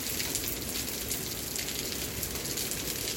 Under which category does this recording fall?
Soundscapes > Nature